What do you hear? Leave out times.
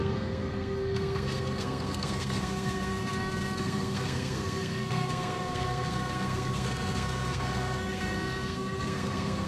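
ASV RT-120F compact track loader running a Prinoth M450s forestry mulcher, heard from the operator's seat.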